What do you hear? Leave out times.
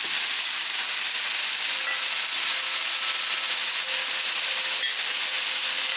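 Food sizzling steadily in a hot frying pan as broccoli is tipped onto pasta and vegetables and a wooden spatula stirs them.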